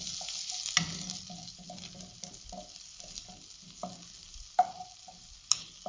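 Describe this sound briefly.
Garlic, ginger and green chillies sizzling in hot oil in a non-stick wok, with a wooden spatula stirring and knocking against the pan.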